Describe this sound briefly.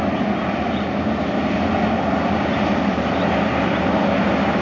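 Boeing Jetfoil 929 hydrofoil ferry running foilborne: its twin gas turbines make a steady, jet-like whine over the rushing of its waterjets and spray. The noise swells and eases slightly as the craft passes.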